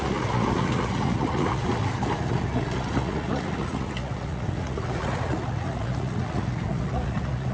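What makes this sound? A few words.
voices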